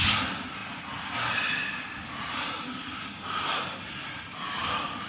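Sumo wrestlers' heavy breathing, loud rasping breaths about once a second, beginning with a sharp burst, as they hold the crouch before the charge.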